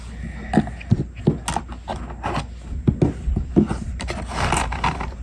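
Irregular small clicks, taps and light scraping as GoPro Hero 11 Black accessories are handled and set into the compartments of its zippered carrying case.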